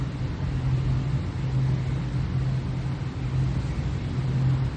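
A steady low machine hum over a low rumble, breaking off suddenly at the very end.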